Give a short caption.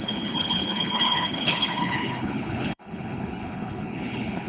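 Train rolling with a high-pitched squeal, several shrill steady tones over a running rumble.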